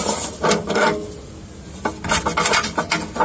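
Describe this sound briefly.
Metal parts of an angle-grinder cutting stand being handled and adjusted.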